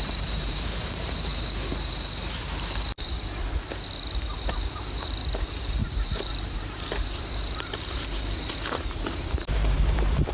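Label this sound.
insects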